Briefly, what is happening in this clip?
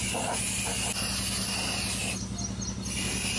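Aerosol spray-paint can hissing as red paint is sprayed onto a tractor's front wheel rim.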